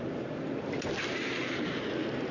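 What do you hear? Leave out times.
A small fishing boat drifting: a steady wash of water and wind.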